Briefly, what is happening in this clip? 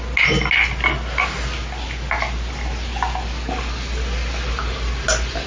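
Close-miked gulping and swallowing while drinking from a glass mug.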